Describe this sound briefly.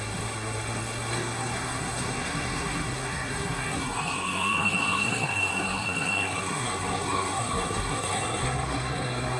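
Mercedes-Benz Actros hydrogen fuel-cell truck driving, its electric drive giving a steady high whine over a low rumble of tyres and drivetrain, growing louder as it approaches.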